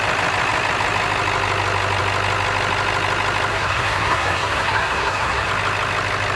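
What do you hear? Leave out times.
Ford 7.3L Powerstroke turbo-diesel V8 started.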